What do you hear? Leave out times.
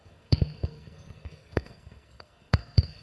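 Banjari frame drums (terbang) struck sparsely and irregularly: about nine single and paired hits, each a low thump with a short bright ring, not yet in a steady rhythm.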